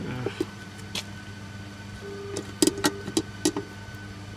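Scattered small clicks and taps from a screwdriver working on the housing of a wall-mounted face-recognition access terminal as its screws are loosened, with a cluster of clicks about three seconds in, over a steady low hum.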